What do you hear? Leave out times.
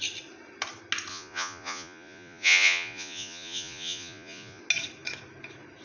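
A spoon beating jaggery powder and ghee in a glass bowl, scraping and clinking against the glass in uneven strokes.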